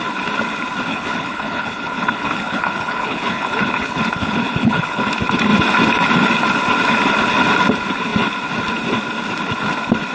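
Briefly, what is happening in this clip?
Mountain bike rolling fast over a loose gravel track: tyres crunching on the stones with frequent sharp knocks and rattles from the bumps, over a steady high whir.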